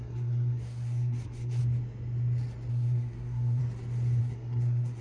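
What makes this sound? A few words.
pencil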